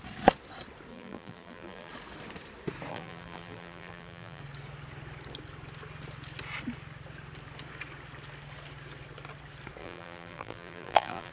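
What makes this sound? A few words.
spoon stirring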